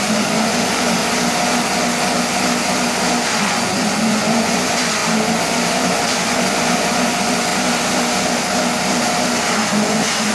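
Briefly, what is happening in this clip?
Small petrol engine driving a chaff cutter (grass chopper) running steadily at speed.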